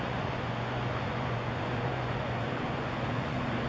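Steady roar of Snoqualmie Falls, an even rushing noise with a low steady hum beneath it.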